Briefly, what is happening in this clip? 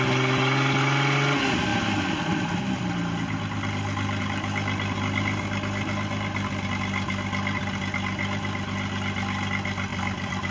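Boat engine on an OMC Cobra sterndrive running out of the water on a flushing hose, revved up and down.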